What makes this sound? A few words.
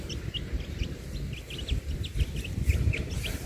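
animal calls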